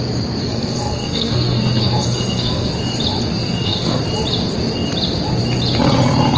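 Outdoor garden ambience: insects droning steadily at a high pitch, with a short chirping call repeating about every half second. A low hum comes and goes underneath.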